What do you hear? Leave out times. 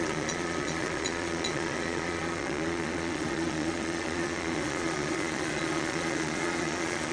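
Diesel engine of a Caterpillar loader running steadily as the machine drives along, heard from the operator's seat.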